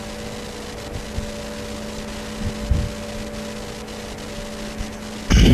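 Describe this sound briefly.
Steady low electrical hum, with a few faint soft rubs of a marker and duster on a whiteboard.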